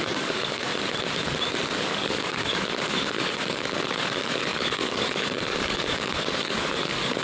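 Steady hiss of water with many small pattering crackles throughout.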